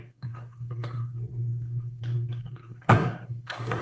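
Hard plastic parts of a toy bus clicking and knocking as they are handled and fitted together, with two louder knocks about two and a half seconds in and near the end, over a low steady hum.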